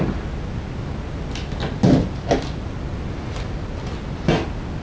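A handful of scattered light knocks and clatters as a length of Peco O gauge model railway track is lifted and handled on the baseboard, the loudest about two seconds in.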